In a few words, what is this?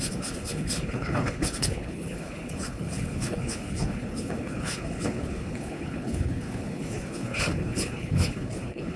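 marker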